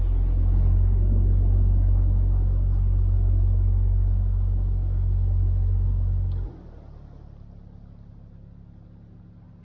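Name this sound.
boat engine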